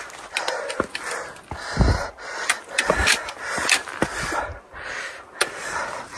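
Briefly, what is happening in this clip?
Footsteps of a hiker walking on a rocky mountain trail: boots scuffing and crunching on stones.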